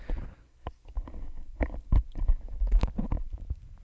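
Headset microphone handling noise: irregular rustling, scraping and low bumps as the mic and its cable are worked free of tangled hair, heavier from about halfway through.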